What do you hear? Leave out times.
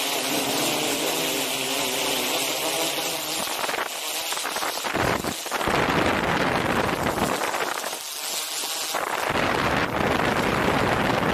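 DJI Inspire 2 quadcopter's rotors humming loudly at a steady pitch, picked up by the camera it carries.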